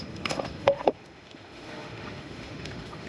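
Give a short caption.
Small waves lapping at the shoreline.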